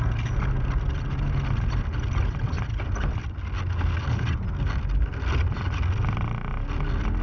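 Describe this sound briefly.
2015 Polaris RZR XP4 1000's parallel-twin engine running under way, its pitch rising and falling repeatedly with the throttle. Scattered short knocks come through over the engine noise.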